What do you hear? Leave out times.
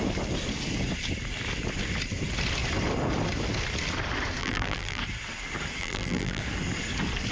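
Wind rushing over the camera's microphone during a fast mountain bike descent on a dirt trail, with the tyres rolling over dirt and roots and the bike's chain and frame rattling at each bump.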